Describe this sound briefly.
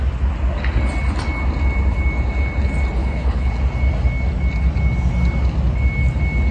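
Steady low rumble of idling heavy vehicles.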